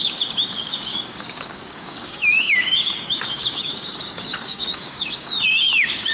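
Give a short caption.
Birds chirping and singing, a dense run of short overlapping calls, many sliding down in pitch, over a faint steady hiss.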